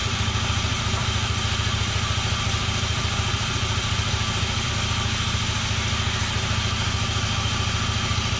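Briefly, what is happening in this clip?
Sawmill machinery running steadily with no change in speed or load: a constant low hum with a steady high whine.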